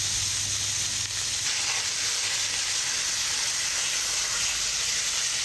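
Ground beef and sliced onions sizzling in a hot frying pan as the meat is broken up and stirred with a metal spoon: a steady, loud frying hiss.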